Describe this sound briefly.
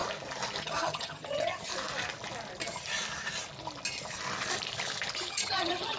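Metal spatula scraping and clinking against a kadai as simmering chicken curry is stirred, with scattered sharp clinks throughout.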